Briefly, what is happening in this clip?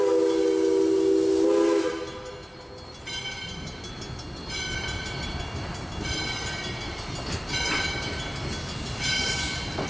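Steam whistle of a 1920 ALCO steam locomotive sounding a chord.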